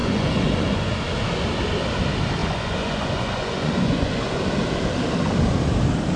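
Steady rushing of water from a waterfall and its river.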